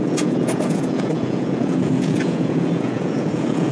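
Steady low background rumble with a few light, sharp clicks scattered through it, from PVC drain pipe fittings being handled and fitted overhead.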